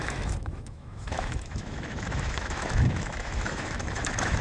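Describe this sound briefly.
Wind rumbling on the camera's microphone over the rough, crackling hiss of a mountain bike's tyres rolling on a dirt trail.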